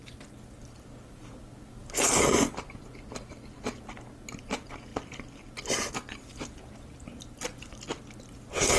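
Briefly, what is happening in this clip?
A person eating rice noodles, close-miked. The noodles are slurped in three loud bursts.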